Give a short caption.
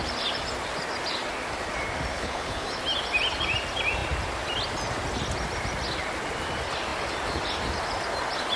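Small birds chirping repeatedly in short clusters over a steady outdoor hiss, with occasional soft knocks from watermelons being scooped out and cut at the table.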